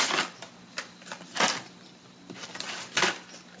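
Craft paper and product packaging being handled: a handful of short rustles and light taps, the sharpest about one and a half seconds in.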